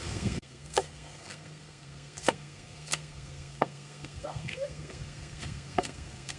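Cleaver chopping green onions and garlic on a round wooden chopping board: about seven sharp, irregularly spaced knocks over a faint steady low hum. It opens with a brief rustling noise that cuts off abruptly under half a second in.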